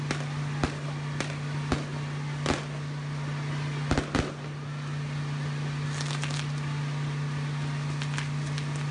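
Castillo fireworks tower burning: separate sharp firecracker bangs every half second to a second, with a close double bang about four seconds in, then dense crackling of spark fireworks from about seven seconds on. A steady low hum runs underneath.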